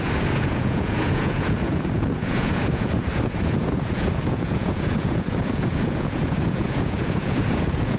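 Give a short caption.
2012 Mini Cooper S's turbocharged 1.6-litre four-cylinder engine at speed on track, heard from inside the cabin. Its note rises and falls with throttle and gears under heavy wind and road noise.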